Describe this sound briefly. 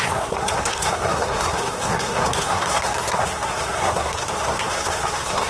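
Fire in a fireplace crackling: frequent sharp pops and snaps over a steady rushing hiss.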